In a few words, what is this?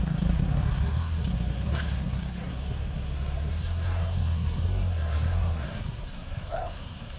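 engine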